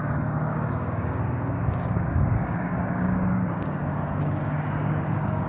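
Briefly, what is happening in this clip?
A heavy engine running, a steady low rumble whose pitch shifts a few times, under a wide rushing noise.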